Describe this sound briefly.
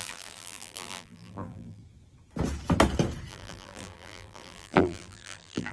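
Plywood boards knocking against the van's floor and wheel arch as they are handled and set in place.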